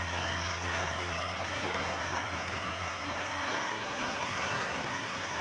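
Car driving on a wet road in rain, heard from inside the cabin: a steady hiss of tyres and rain, with a low hum that fades over the first couple of seconds.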